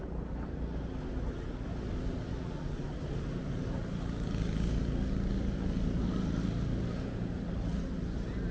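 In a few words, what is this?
traffic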